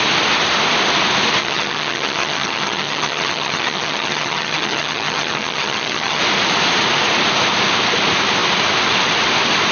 The sound of a small water fall coming down the rocks here. Funny stereo effects by moving my head.
international sound scapes - topographic field recordings and social ambiences